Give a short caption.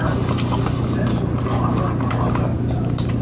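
A person chewing a mouthful of poke bowl close to the microphone: faint chewing with scattered small clicks, over a steady low hum.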